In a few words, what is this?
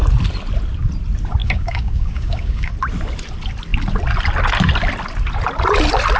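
water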